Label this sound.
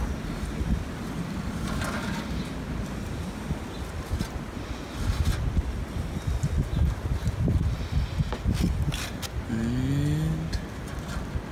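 wind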